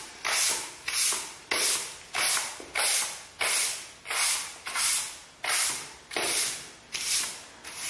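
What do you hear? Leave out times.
Long-handled bristle broom sweeping a wooden parquet floor.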